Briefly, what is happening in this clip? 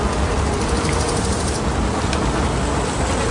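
Insects buzzing over a steady outdoor background hiss.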